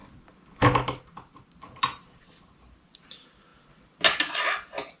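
Small tools and bottles handled on a wooden desk: a sharp knock about a second in, a lighter tap a second later, then a short clinking rattle near the end as scissors are picked up.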